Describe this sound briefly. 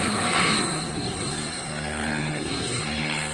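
Radio-controlled model helicopter flying 3D aerobatics: the steady whine of its motor and spinning rotor, stepping up and down in pitch and swelling and fading in loudness as it manoeuvres.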